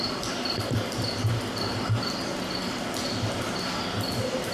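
An insect chirping steadily, a short high chirp repeating about three times a second. A few low thuds fall in the first half.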